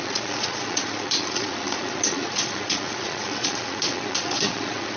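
Hands pressing and stretching yeast dough flat on a cutting board: irregular soft pats and taps, about two a second, over a low steady hiss.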